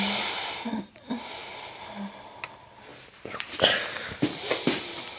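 A patient's long, heavy exhale with a brief low hum at its start, breathing out as deep pressure is worked into a knot in her upper back muscles; a few shorter, sharper breaths follow about three and a half to four and a half seconds in.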